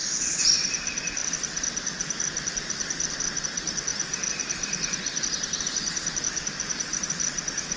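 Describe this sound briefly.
A steady, high insect trill runs without a break while birds sing short phrases several times.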